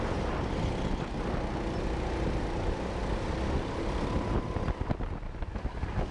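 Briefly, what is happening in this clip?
Go-kart running flat out around a track, its motor pitch rising and falling with throttle through the corners, over a heavy low rumble of wind and vibration on the onboard microphone.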